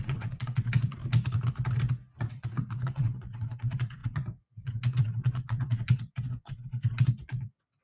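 Fast typing on a computer keyboard: quick runs of keystrokes broken by a few short pauses.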